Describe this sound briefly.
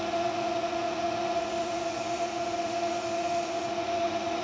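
Grizzly narrow-belt sander running with a steady motor hum while a vintage Wüsthof knife blade is ground on the belt.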